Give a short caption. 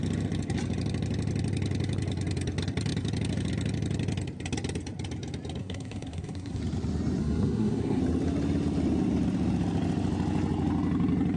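Harley-Davidson V-twin motorcycle engines running.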